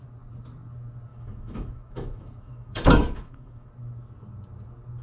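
A metal spoon and a stainless steel saucepan clinking lightly as sauce is spooned onto a plate, with one loud knock about two and a half seconds in. A low steady hum runs underneath.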